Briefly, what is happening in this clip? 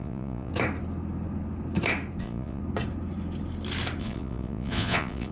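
Kitchen knife chopping an onion on a thick wooden chopping board.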